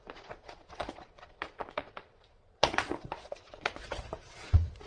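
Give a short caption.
Paper shopping bag rustling and crinkling as it is handled.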